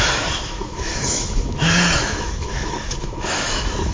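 A person breathing heavily and hard after a steep uphill walk, a rushing breath about every second or so, with a short voiced grunt on one breath near the middle.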